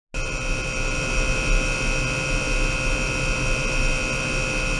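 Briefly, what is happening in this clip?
Small electric pump unit running steadily to circulate water through an ultrasonic test tank, a constant hum with a high whine on top.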